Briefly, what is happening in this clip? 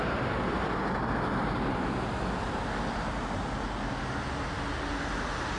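Road traffic on a city street: vehicles passing in repeated swells.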